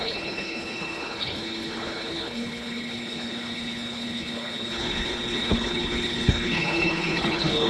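Desktop 3D printer printing a part: its stepper motors whine as the print head moves, the pitch jumping to a new steady note every second or so as the moves change speed and direction. Two short clicks come a little after the middle.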